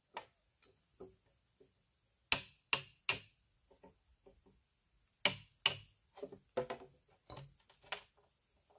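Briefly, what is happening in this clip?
Hand saw with a wooden handle cutting through a green bamboo culm: quick rhythmic rasping strokes in three runs with two short pauses.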